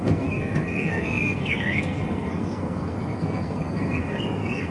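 Park ambience: small birds chirping and twittering in short, repeated calls over a steady background of distant outdoor noise.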